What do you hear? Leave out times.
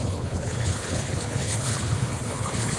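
Floodwater splashing and washing as vehicles drive through a flooded road, a steady rush of water over a low engine hum.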